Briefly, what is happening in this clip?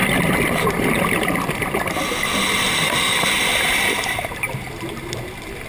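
Scuba diver breathing through a regulator underwater.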